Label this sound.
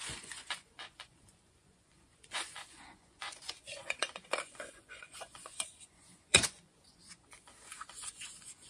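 packaging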